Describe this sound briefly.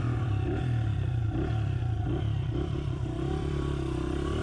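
Honda CRF pit bike's single-cylinder four-stroke engine riding a dirt track, its pitch climbing and falling with the throttle.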